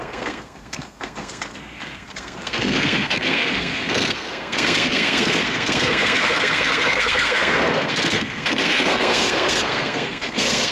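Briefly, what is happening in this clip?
Heavy gunfire from several weapons, with bursts of automatic fire and single shots overlapping.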